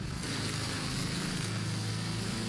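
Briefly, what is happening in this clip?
Motorcycle engine running steadily at cruising speed, mixed with heavy wind and road noise.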